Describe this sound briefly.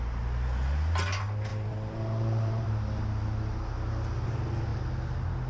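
Traffic passing close on a busy wet road: a steady low rumble of engines and tyres.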